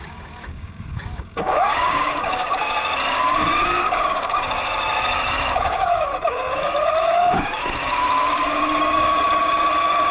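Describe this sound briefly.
RC truck's brushless electric motor and geared drivetrain whining under throttle.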